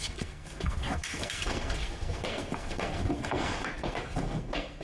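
Irregular knocks, thuds and rustling from things being hurriedly handled and rummaged through, with footsteps.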